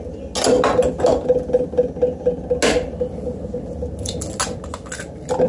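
An egg being tapped and cracked open into a plastic pancake batter dispenser: a series of light taps and clicks, the sharpest about two and a half seconds in, then smaller clicks as the shell is pulled apart.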